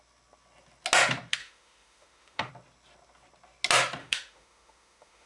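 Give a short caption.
Hand staple gun firing staples through thin plywood gussets into a wooden wing rib.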